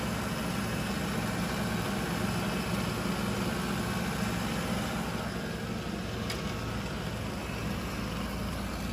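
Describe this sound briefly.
Demag DF 65C tracked asphalt paver's diesel engine idling, a steady low-pitched hum.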